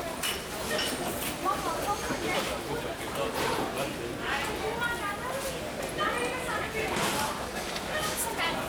Dubai International Airport (DXB) - Avari Dubai Hotel - Al Rigga Rd - Dubai - United Arab Emirates - DXB Outside Duty Free
I thought I'd capture the the ambience as I won't be hearing this place for a year.
D 64 - Dubai - United Arab Emirates, 30 December 2011